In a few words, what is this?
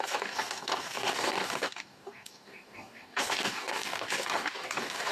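rustling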